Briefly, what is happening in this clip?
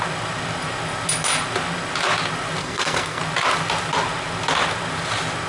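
Irregular clicks and taps of plastic and metal as a Dell Inspiron 1100 laptop's hard drive bay is opened and the drive is slid out.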